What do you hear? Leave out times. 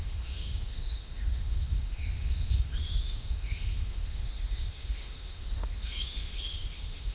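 Birds calling and chirping on and off in the bush, high and thin.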